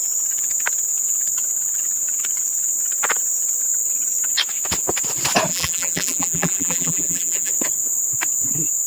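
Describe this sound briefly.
Steady high-pitched chirring of insects.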